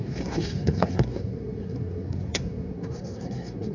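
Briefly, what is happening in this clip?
Black marker pen writing on the tops of cardboard trading-card boxes: a long run of short scratchy strokes.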